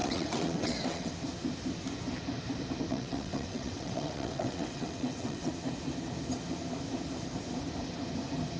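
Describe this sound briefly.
Passenger train running along the track, heard from inside the carriage.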